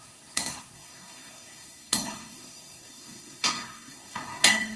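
A stainless steel wire skimmer clinking against a frying pan about four times, each strike a second or so apart, as fried gulab jamun balls are turned in the oil. The last two clinks ring briefly like struck metal.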